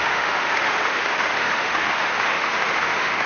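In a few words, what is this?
applause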